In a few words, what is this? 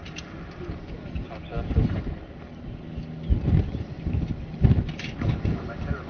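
wind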